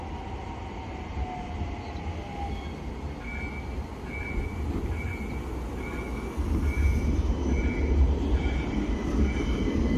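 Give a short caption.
City tram rolling along street track and passing close.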